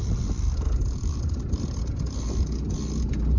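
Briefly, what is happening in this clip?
Small boat's outboard motor running steadily at trolling speed, mixed with rushing water and wind noise.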